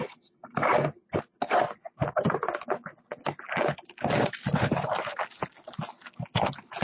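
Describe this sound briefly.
Cardboard trading-card box being handled and its flap worked open: irregular scraping, rustling and crackling of the cardboard, with many short sharp scrapes.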